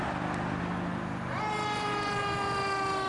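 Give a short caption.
Fire engine responding with its siren sounding over the truck's engine.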